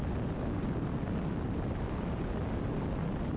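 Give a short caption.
Light aircraft in flight, heard from a camera mounted on the outside of the plane.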